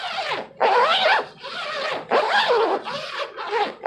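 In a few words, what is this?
zipper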